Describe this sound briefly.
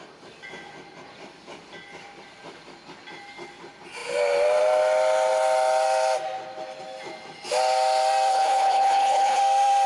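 Whistle of a small saddle-tank steam locomotive, Flagg Coal Co. No. 75, blown in four blasts with several notes at once: long, long, short, long, the grade-crossing signal. Its pitch rises as the first blast opens. Before the whistle there is a low hiss, and after it the locomotive's running noise grows louder as it draws near, with a faint regular ticking.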